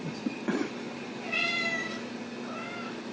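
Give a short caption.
Ragdoll kittens meowing.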